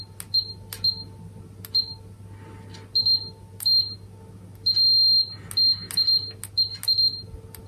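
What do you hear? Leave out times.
Keysight 34461A bench multimeter's continuity beeper giving about twenty short high beeps at uneven spacing, each time the test probe tips are tapped together, with a small click of metal on metal at each touch.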